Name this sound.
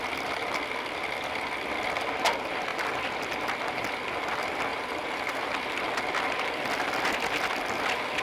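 bicycle freehub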